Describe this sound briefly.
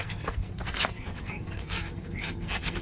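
Shuffling footsteps of flip-flops on a paved path, with scattered small clicks and scuffs and a couple of faint short chirps.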